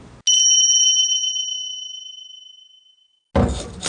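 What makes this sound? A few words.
knife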